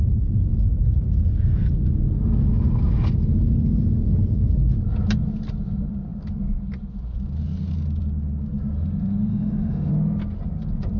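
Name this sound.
car engine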